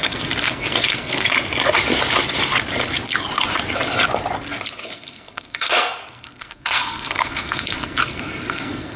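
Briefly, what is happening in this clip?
Close-miked eating of sauce-coated king crab and lobster: wet chewing, biting and smacking mouth sounds in quick, clicky succession.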